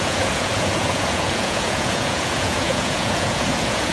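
Muddy floodwater pouring over an overflowing dam's spillway wall and churning below it: a steady, even rush of water.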